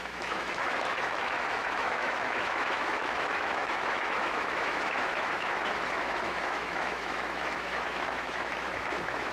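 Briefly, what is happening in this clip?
Large audience applauding, a dense sustained clapping.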